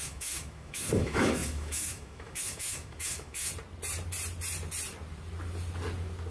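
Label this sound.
spray can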